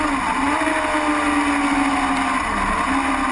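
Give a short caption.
Sport motorcycle's engine held at steady high revs flat out, with heavy wind rush.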